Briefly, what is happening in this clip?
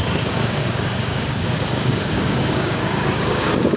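Vehicle engine and road noise while travelling along a street, with wind buffeting the microphone.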